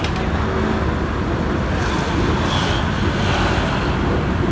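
Distant Boeing 737-800 jet flying high overhead, its CFM56 engines heard as a steady low rumble.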